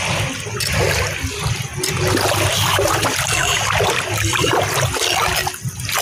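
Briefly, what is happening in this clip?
Seawater splashing and trickling in ankle-deep shallows as hands scoop water over a large stingray to rinse sand off it: uneven small splashes, one after another.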